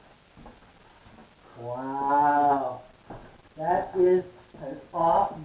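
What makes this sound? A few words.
voice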